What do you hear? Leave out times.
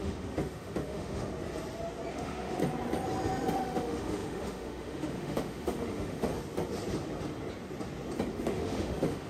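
An electric train passing close by over the tracks, its wheels clicking over the rail joints in a steady run of noise.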